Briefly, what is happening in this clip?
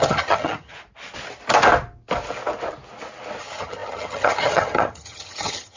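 Unboxing handling sounds: rustling and crinkling of plastic wrap and packaging as headphones and their cable are handled.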